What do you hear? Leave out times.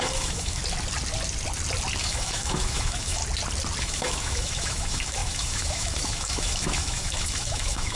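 Tennis ball struck by a Yonex VCORE Tour G racquet on groundstrokes.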